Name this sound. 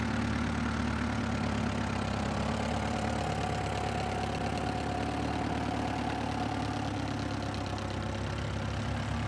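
tractor engine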